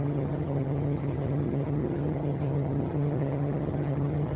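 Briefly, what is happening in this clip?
Long metro escalator running downward: a steady low rumble and hum of its machinery and steps, without a break.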